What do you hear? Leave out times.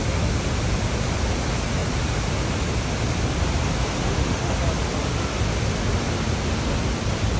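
Niagara Falls roaring steadily: a huge volume of water plunging into the gorge, a deep, unbroken rush of sound.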